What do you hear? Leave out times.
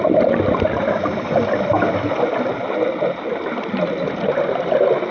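Scuba diver breathing through a regulator.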